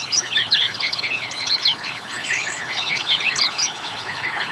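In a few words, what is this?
birds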